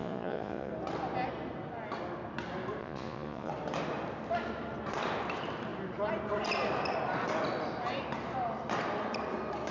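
A badminton rally in a large indoor hall: rackets strike the shuttlecock again and again in sharp cracks, among footsteps and shoe squeaks on the court floor.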